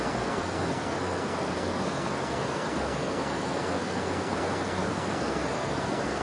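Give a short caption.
Rushing water making a steady, even roar with no breaks or changes.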